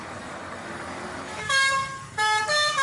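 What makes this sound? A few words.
bus horn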